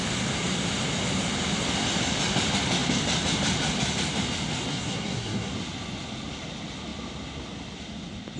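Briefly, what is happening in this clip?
Goods train of open-top freight wagons rolling past.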